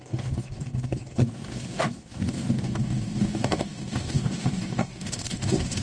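Hands scooping loose fish scales out of a stainless steel sink, with a few sharp clicks and knocks. About halfway through, the tap comes on and a thin stream of water runs steadily into the steel sink as the hands are rinsed.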